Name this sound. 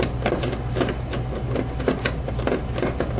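screwdriver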